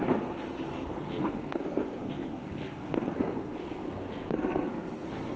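Aerial firework shells bursting in a starmine barrage: four sharp booms about a second and a half apart, with steady crackling between them.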